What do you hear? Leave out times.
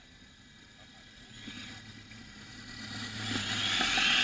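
Radio-controlled scale construction models at work.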